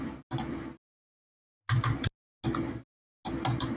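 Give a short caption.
Computer mouse and keyboard clicks, a handful of short sharp taps spaced unevenly.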